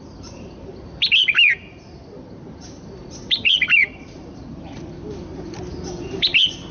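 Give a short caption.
Red-whiskered bulbul singing.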